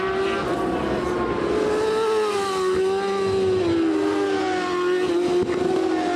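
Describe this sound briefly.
Racing motorcycle engines running at high revs as bikes pass on track, their pitch rising and falling repeatedly as riders open and close the throttle.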